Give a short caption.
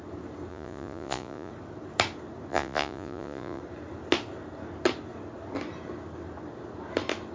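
Close-up chewing of a chunk of Seversky edible chalk.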